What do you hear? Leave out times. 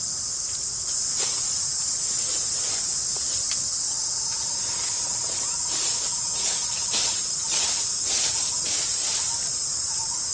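Steady high-pitched chorus of insects droning without a break.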